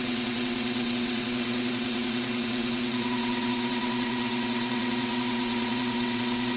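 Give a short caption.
Commutator lathe running a machining cycle.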